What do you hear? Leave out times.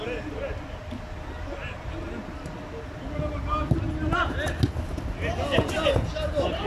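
Players' voices calling across a football pitch.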